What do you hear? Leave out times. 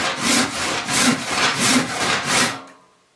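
A hand tool worked back and forth on wood in rhythmic scraping strokes.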